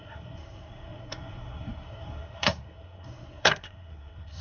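Plastic retaining clips of a Lexus LS400's sunroof trim panel snapping out as a plastic trim tool pries the panel loose: two sharp snaps about a second apart, the second followed by a small click.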